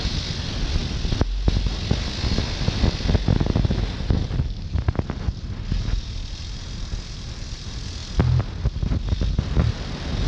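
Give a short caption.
Dirt bike engine running under throttle while riding a muddy dirt track, with wind on the microphone. The sound dips briefly a few times as the throttle is rolled off.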